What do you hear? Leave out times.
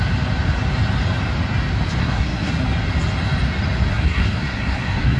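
Freight train of covered hoppers and tank cars rolling past: a steady low rumble of steel wheels on the rails.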